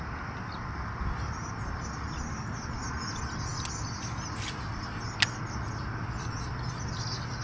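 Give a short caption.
Steady low hum of an electric kayak motor driving the kayak along, over a rushing hiss of wind and water.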